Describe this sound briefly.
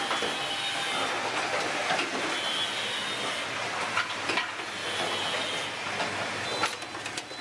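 Automatic switch assembly machine running: a continuous mechanical clatter of pneumatic grippers and cylinders and small metal parts.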